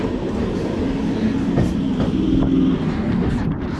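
Suburban electric multiple-unit (EMU) local train running into a platform: a steady rumble with a low motor hum and a few wheel clicks over the rail joints.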